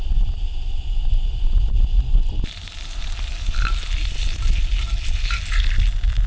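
Spare ribs sizzling on a grill over a wood fire, with a low rumble underneath. About two and a half seconds in, the sizzle turns brighter, with scattered crackles and pops.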